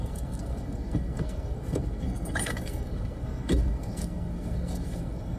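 Car engine idling, heard from inside the cabin, with a few light clicks and clinks and one louder knock about three and a half seconds in.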